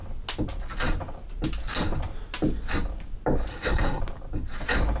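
Drawknife slicing shavings off a round wooden spindle clamped in a shave horse: a quick series of short scraping cuts, about two strokes a second.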